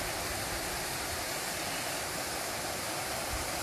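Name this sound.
waterfall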